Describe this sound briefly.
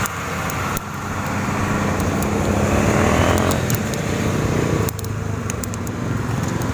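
Road traffic.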